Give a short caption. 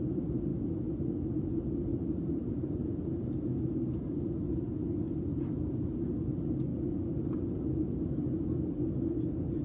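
Steady in-flight cabin rumble of a Boeing 737-700 on approach: engine and airflow noise heard from inside the cabin, deep and even throughout.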